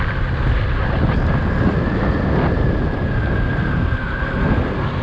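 Wind rushing over the microphone of a motorcycle cruising at road speed, with a steady high-pitched whine running underneath.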